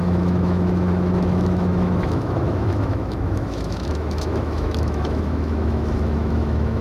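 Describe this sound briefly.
Vehicle engine pulling up a steep mountain road.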